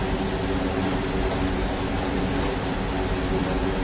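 Steady low hum and hiss of room noise, with a few faint light ticks, about three, from hands working a steel crochet hook through cotton thread.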